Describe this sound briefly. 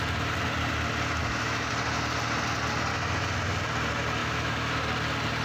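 A motor running steadily, a constant low hum under an even hiss.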